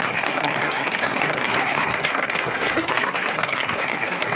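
A small crowd applauding steadily, with individual hand claps standing out.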